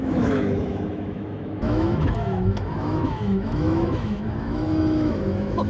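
McLaren P1's twin-turbo V8 heard from inside the cabin under hard driving on track. Its revs climb and fall several times in quick succession.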